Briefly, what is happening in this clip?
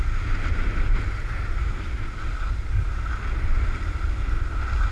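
Wind rumbling and buffeting on the microphone of a camera carried by a downhill skier, with the steady hiss and scrape of skis sliding over packed snow. The rumble swells and dips through the run.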